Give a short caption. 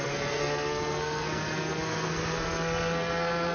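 A kid kart's small single-cylinder racing engine at full race pace, heard from on board.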